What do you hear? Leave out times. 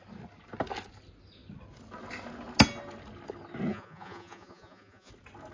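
A cow mooing.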